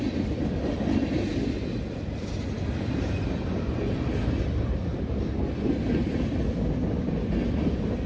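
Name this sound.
freight train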